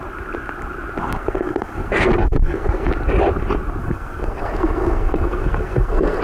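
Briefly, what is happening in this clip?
Sea water splashing and sloshing against a camera held at the surface by a swimmer, with scattered small splashes.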